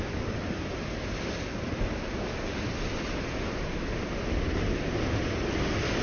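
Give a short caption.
Rough ocean surf surging and breaking over a rocky shore, a steady heavy wash of foaming water, with wind rumbling on the microphone.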